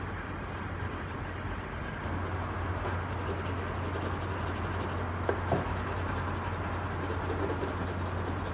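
Colored pencil rubbing softly over paper in short, steady shading strokes as fur is blended. There is a light tap just after the start and two more about five seconds in.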